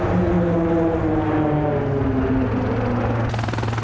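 A formation of Roulettes single-engine turboprop aircraft flying over, their engine and propeller drone falling steadily in pitch as they pass. Near the end the sound changes abruptly to a steady hiss.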